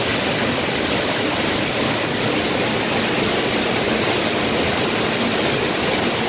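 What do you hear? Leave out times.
A waterfall in heavy flow, swollen by recent rain, with water pouring down in a steady, unbroken rush.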